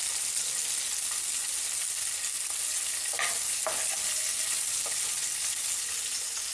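Green chillies sizzling in shallow oil in a nonstick frying pan while a wooden spatula stirs and turns them. About halfway through come two sharp knocks a moment apart, the spatula striking the pan.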